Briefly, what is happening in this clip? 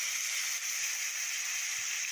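Marinated chicken pieces sizzling in hot oil in a kadhai.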